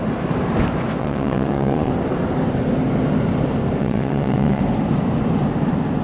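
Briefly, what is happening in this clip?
Road and wind noise of a truck driving at speed.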